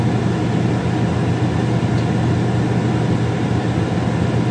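Newly installed Coleman Mach 15 rooftop RV air conditioner running on fan only: a steady rush of air with a low hum from the blower. The new unit is working.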